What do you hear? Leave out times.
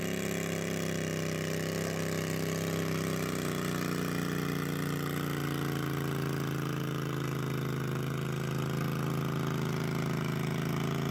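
Stock V-twin garden tractor engine running hard while pulling a weight sled.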